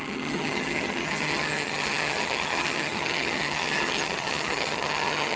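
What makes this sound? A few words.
freight train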